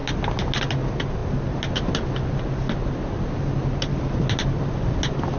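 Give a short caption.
Hands rolling and pressing modelling clay on a wooden tabletop: light, irregular taps and clicks in small clusters, over a steady low hum.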